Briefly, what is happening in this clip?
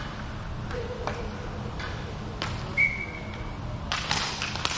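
Roller hockey on a plastic sport-court floor around a faceoff. Scattered clacks of sticks and skates.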